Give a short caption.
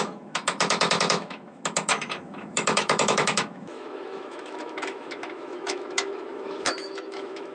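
Hand ratchet wrench clicking in about eight quick bursts of rapid ticks as it is swung back and forth on a fastener, after a few light knocks.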